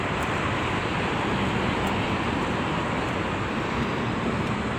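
Steady noise of road traffic, an even hiss with no single vehicle standing out.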